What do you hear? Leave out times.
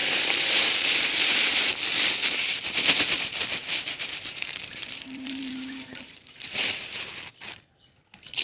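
Plastic bag crinkling as sand is tipped out of it into a plastic bucket.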